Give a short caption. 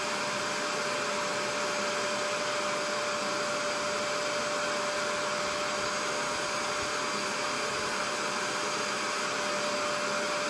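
Portable upholstery steam cleaner running steadily, a steady whine over a rush of suction, as its hand tool is drawn over a fabric recliner seat.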